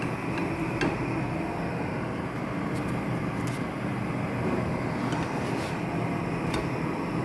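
Steady low rushing noise from a lit gas hob with pancakes cooking in frying pans, with a few faint light clicks of a spatula against the pans.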